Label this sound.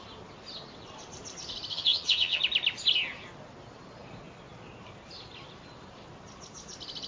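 songbird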